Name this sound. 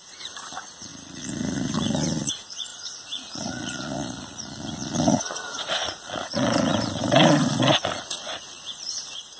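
dog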